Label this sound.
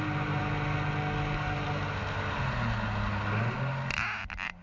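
jet boat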